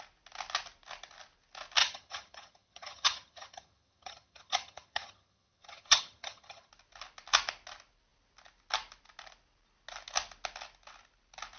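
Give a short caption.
Plastic Rubik's cube being turned by hand: quick runs of clicks and clacks as the layers are twisted, with short pauses between runs.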